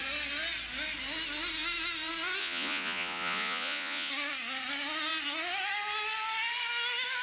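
HPI radio-controlled car's small two-stroke engine revving up and down as the car drives. It drops low a little over two and a half seconds in, then climbs to a high, held pitch near the end.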